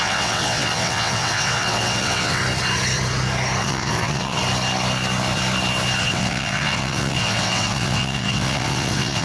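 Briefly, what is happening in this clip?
Propeller aircraft engine running steadily, a constant low drone.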